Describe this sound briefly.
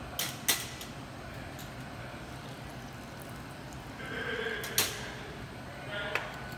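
A handful of sharp clinks of glass and metal bar tools while a cocktail is handled and strained into a martini glass, over a steady low hum and quiet voices.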